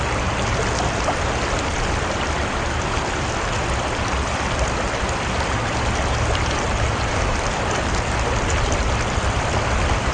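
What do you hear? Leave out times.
Steady rush of flowing river water, an even noise that does not change.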